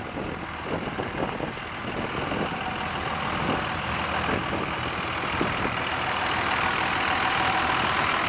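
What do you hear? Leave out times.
Cummins 5.9-litre inline-six diesel engine of a 2001 Dodge Ram 2500 idling steadily.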